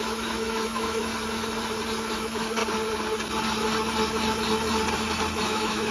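Sujata mixer-grinder running steadily, blending mango pieces in liquid for a mango shake, with a constant motor hum under the churning of the jar.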